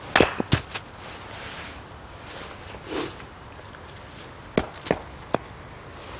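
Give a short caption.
Hatchet chopping and splitting firewood on a chopping block.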